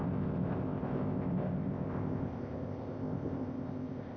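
Thunder rumbling loudly over steady rain, heavy in the low end and easing slightly in the last couple of seconds.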